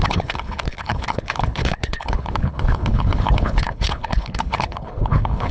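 Harness-mounted GoPro knocking and rattling against its rig in quick, irregular strikes, jolted by each stride of the corgi wearing it as it moves over the grass.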